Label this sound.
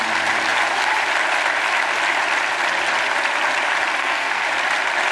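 audience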